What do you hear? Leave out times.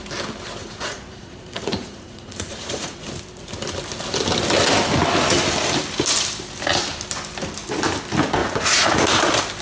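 Old vinyl upholstery being torn and peeled off a boat seat cushion in irregular rips and rustles, the cover having been lightly scored so that it rips away.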